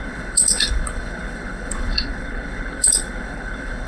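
Computer mouse clicks: a quick pair about half a second in, a couple of faint ones around two seconds, and another pair about three seconds in.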